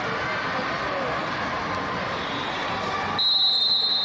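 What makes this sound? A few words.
whistle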